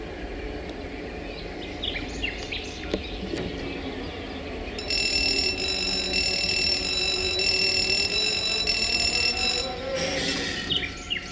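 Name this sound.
locomotive horn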